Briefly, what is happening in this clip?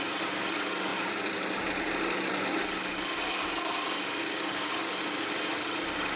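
A turning tool cutting into the inside of the mouth of a dry mountain ash (rowan) vase as it spins on a wood lathe: a steady, rough cutting noise.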